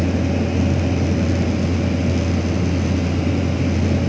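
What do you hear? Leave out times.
Loud, steady drone of a small propeller plane's engine and propeller, heard from inside the cabin in flight, with a deep hum running evenly throughout.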